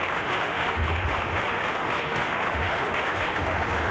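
A room of people applauding, many hands clapping steadily together.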